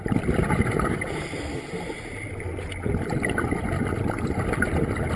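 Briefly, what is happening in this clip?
Scuba breathing heard underwater.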